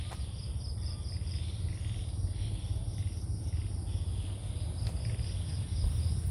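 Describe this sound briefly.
Insects calling from the trees: a steady high-pitched drone and a rapid pulsing trill that comes and goes, over a steady low rumble.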